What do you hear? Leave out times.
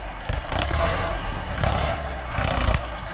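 Ford 6610 tractor's four-cylinder diesel engine running under load while pulling a disc plough through dry, stony soil. Its low rumble rises and falls a few times over a steady gritty noise.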